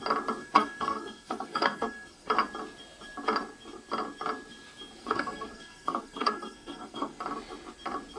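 A potter's banding wheel turned by hand in short, uneven pushes, clicking and rattling with each turn, roughly one to two a second.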